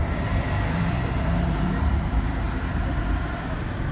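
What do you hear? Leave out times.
Steady road traffic on a busy city street, with a bus passing close by and its engine running.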